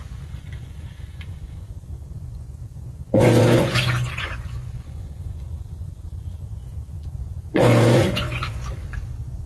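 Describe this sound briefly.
Whirlpool WTW4816 top-load washer in its wash phase.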